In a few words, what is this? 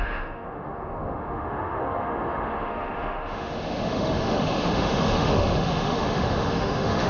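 surf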